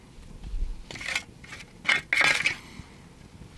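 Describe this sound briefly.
Metal tongs and a metal baking tray clinking, knocking and scraping as roasted vegetables and chicken wings are served onto a bamboo plate, in irregular short knocks and scrapes.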